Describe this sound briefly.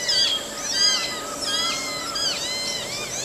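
Yellow-rumped cacique calling.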